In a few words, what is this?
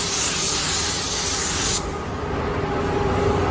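spray gun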